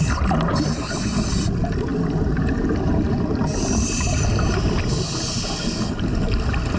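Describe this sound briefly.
Underwater rumble of moving water and bubbles from a diver's camera.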